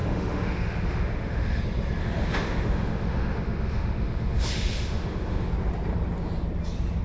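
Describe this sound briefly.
Low, steady rumble of large ship machinery.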